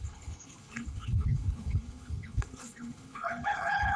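A rooster crowing faintly near the end: one held, even-pitched call, over faint low rumbles on the microphone.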